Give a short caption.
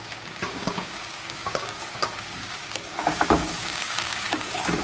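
Boiled pasta being stir-fried in a frying pan with scrambled egg and vegetables: a steady sizzle with the repeated scrape of a spatula turning it over.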